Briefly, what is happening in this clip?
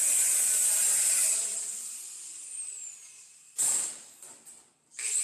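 Angle grinder with a thin cut-off disc cutting sheet steel.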